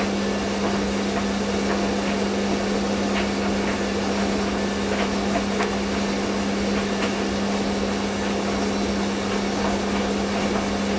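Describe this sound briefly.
A steady low hum over a constant background hiss, with a few faint clicks.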